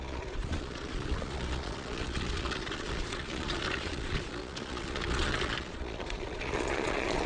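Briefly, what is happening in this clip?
Wind rushing over a bike-mounted action camera's microphone while a gravel bike rolls along, with tyre noise and occasional small clicks and rattles.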